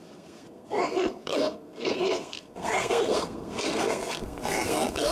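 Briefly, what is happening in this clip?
Rustling and scraping of hands and jacket fabric right against a clip-on lavalier microphone, in a string of short bursts. Between the early bursts the background drops out to dead silence, as a microphone's noise reduction does.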